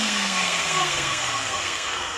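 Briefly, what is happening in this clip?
A VEVOR magnetic drill's electric motor, after a few light clicks from handling, spins up to a steady high whine.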